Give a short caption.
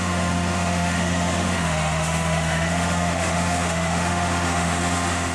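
McCormick MTX140 tractor's diesel engine working under load while pulling a plough.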